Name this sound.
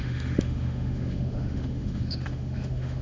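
wading footsteps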